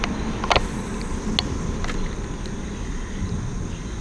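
Low steady rumble of wind and handling noise on a camera microphone, with two sharp clicks about a second apart and a few fainter ticks while a spinning rod and reel are worked.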